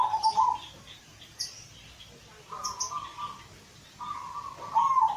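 Zebra dove (perkutut) cooing: three phrases of quick staccato notes, one at the start, a short one about two and a half seconds in, and a longer one near the end. A few short high chirps sound over the coos.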